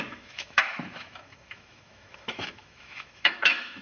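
Sharp metallic clinks and knocks of a large steel bolt being worked by hand through the coilover's lower bracket and the steering knuckle: a few strikes near the start, a quieter stretch, then more near the end.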